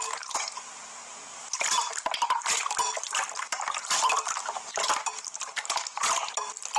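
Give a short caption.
Hands squeezing, folding and pressing slime.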